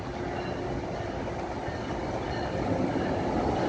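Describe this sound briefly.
NJ Transit locomotive-hauled train passing on the rails.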